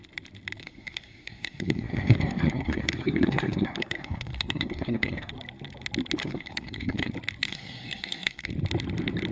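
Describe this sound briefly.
Scuba diver breathing underwater through a regulator, heard through the camera's housing.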